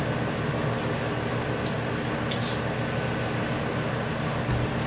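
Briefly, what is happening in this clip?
Steady low hum and hiss of kitchen background noise around a gas range.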